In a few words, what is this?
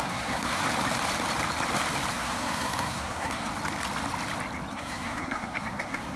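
duck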